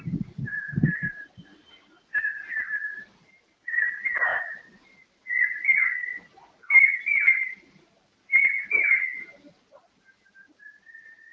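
Whistling: a string of short high phrases, each rising and falling in pitch, repeating about every second and a half. Near the end comes one long, faint note that slowly rises.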